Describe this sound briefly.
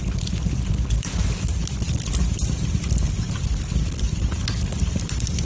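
Split wood logs burning in a fireplace: a steady low rumble of flame under frequent sharp crackles and pops.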